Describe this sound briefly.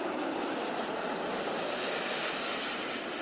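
Airbus A380's four Rolls-Royce Trent 900 turbofans on final approach passing low overhead.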